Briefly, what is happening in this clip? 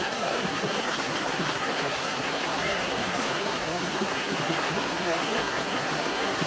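A small stream flowing over a shallow bed.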